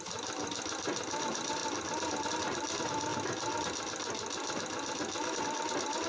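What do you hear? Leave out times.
Usha sewing machine running at speed, stitching a seam in one steady, rapid run of stitches.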